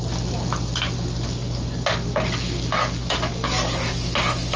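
Minced garlic sizzling in melted butter in a frying pan, stirred with a wooden spatula that scrapes and knocks against the pan several times in the second half.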